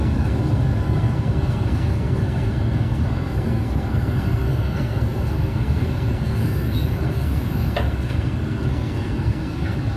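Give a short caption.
Regional passenger train running along the track, heard from inside the carriage: a steady low rumble of wheels and running gear, with a few faint clicks.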